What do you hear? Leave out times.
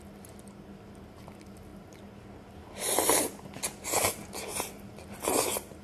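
A person slurping and eating noodles close to the microphone.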